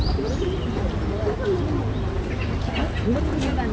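Chatter of many people talking in a crowd. A bird sings a rapid run of high repeated chirps, about five a second, which stops about half a second in.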